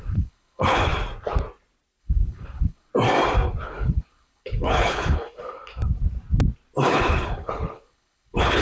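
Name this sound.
breathing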